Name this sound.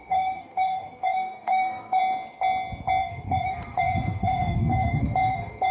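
crossing bell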